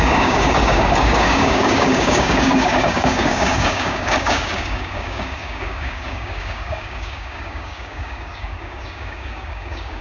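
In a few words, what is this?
freight train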